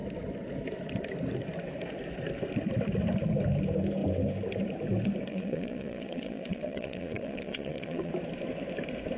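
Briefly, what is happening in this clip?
Underwater ambience on a shallow coral reef.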